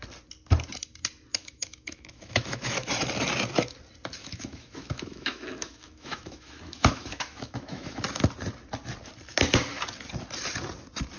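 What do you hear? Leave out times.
Cardboard shipping box being cut open and unpacked by hand: packing tape slit and torn, flaps and contents handled with crinkling and scattered knocks.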